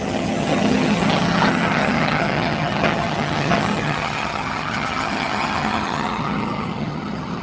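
A city bus passes very close, its engine running with a steady low hum over road noise that peaks about a second or two in and then fades. A taxi passes a few seconds later, with a fainter engine hum near the end.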